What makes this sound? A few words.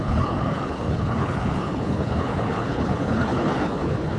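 train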